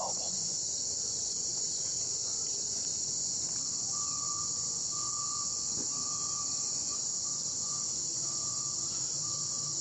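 Steady, high-pitched chorus of crickets and other insects, an unbroken shrill hum. A faint broken tone joins about halfway through, and the chorus cuts off abruptly at the very end.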